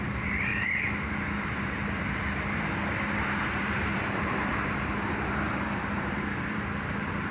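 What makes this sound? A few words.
ambient noise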